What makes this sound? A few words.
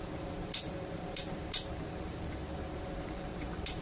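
amplifier knobs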